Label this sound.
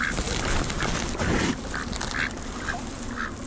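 duck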